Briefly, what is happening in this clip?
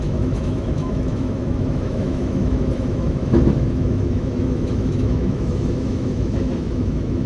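RER B electric suburban train heard from the driver's cab, running along the track with a steady low rumble and a constant motor hum.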